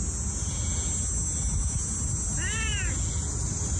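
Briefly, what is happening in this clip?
Domestic cat meowing.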